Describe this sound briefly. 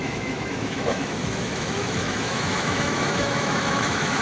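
A heavy fuel tanker truck's diesel engine straining under load as its rear drive wheels spin on a slick dirt road, the tyres throwing up smoke and dust.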